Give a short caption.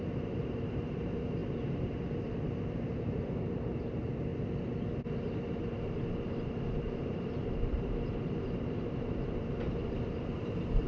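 Vehicle engine running at a steady speed.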